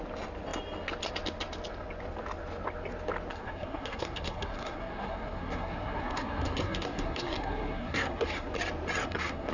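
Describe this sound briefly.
Fingers scraping rice and curry off a ceramic plate, with close-miked chewing and wet mouth clicks as handfuls of rice are eaten; a steady low hum runs underneath.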